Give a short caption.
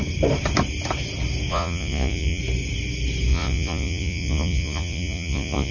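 Small, irregular clicks and taps as a gaming mouse's circuit board and button switch are handled, over a steady high background hiss and a low hum.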